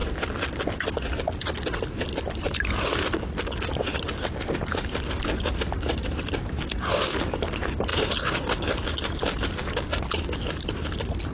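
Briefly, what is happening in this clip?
Close-up eating of panipuri: crisp hollow puri shells filled with spiced water crunching and being chewed wetly, one after another, a dense run of crackles and mouth sounds sped up to double speed.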